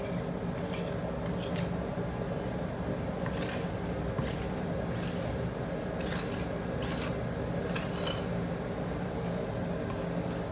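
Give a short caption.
Metal spatulas scraping and tapping over a frozen sheet of ice cream on the steel plate of a rolled-ice-cream cold plate, in short irregular strokes. A steady hum from the machine runs underneath.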